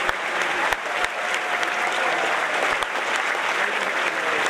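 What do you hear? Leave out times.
A large audience applauding steadily: many hands clapping at once, with a few voices calling out in the crowd.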